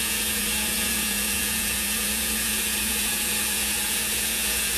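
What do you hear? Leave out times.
Thermwood CNC router running steadily, giving a constant hum with a high hiss over it and no breaks or changes.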